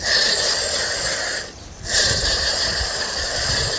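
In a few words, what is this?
fishing reel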